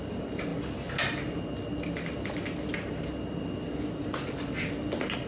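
Light kitchen handling sounds around a cooking pot of seasoned raw chicken: a few short clicks and knocks, the sharpest about half a second in, over a faint steady hum.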